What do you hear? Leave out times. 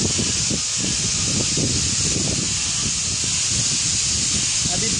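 Steady hiss over a low rumble.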